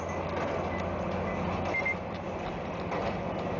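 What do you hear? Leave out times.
KiHa 261 series diesel express railcar running at speed, heard from the front of the leading car: a steady diesel engine drone under the clack of wheels over rail joints.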